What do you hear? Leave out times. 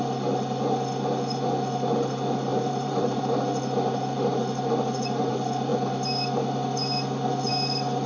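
Emco Unimat SL hobby lathe running steadily with a constant motor hum while a lathe tool cuts the face of an aluminium bar.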